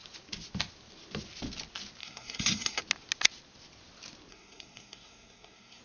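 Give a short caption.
A cat's paws scrabbling and thumping on a braided rug as it pounces at a toy mouse.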